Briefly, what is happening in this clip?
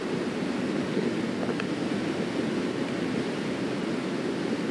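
Steady low hiss of background noise on a mid-1990s VHS camcorder recording.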